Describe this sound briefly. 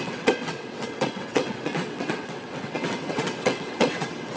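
Ukrainian Railways passenger carriages rolling past, their wheels clicking and clattering over rail joints and points in rapid, uneven succession.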